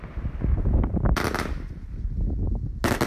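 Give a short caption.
Hypnotic firework battery firing a run of sharp bangs.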